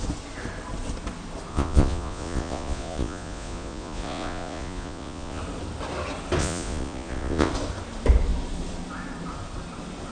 public open air swimming pool - Alf, public open air swimming pool
dressing room, may 31, 2008 - Project: "hasenbrot - a private sound diary"